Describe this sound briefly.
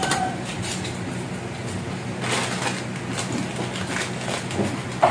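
A thin plastic bag of small fan parts crinkling as it is handled and cut open with scissors, in short scattered crackles.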